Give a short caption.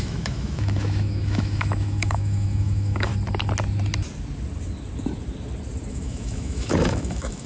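Several sharp clicks and knocks over a low steady hum.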